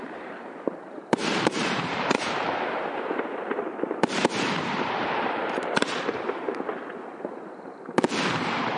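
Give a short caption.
A 500-gram consumer fireworks cake, the Double Detonation, firing its shots in sequence.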